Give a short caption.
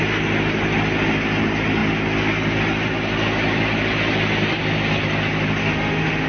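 Raj hopper-model multicrop thresher running steadily while threshing soybean: a loud, even rushing of the working machine over the steady hum of its driving engine.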